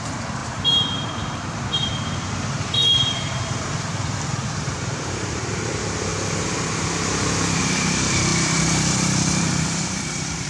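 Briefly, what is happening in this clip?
A motor vehicle going past.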